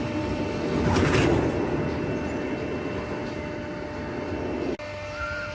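A roller coaster train rumbling past on its track, loudest about a second in and then fading. It cuts off suddenly about four and a half seconds in.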